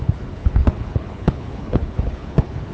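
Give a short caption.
Fireworks display.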